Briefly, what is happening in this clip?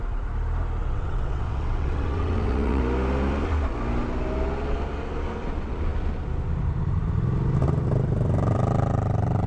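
Motorcycle engine heard from on board, under a steady rumble of wind on the microphone.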